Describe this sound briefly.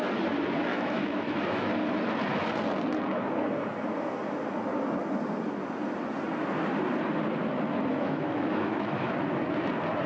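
Sukhoi Su-35 fighter jet's twin afterburning turbofan engines in a display flight: loud, steady jet noise.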